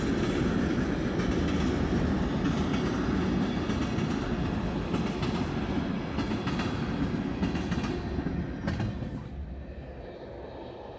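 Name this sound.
freight train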